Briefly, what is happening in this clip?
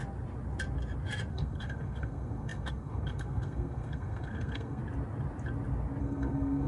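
Small clicks and taps of a Dyson vacuum's plastic battery pack and circuit board being handled and fitted together by hand.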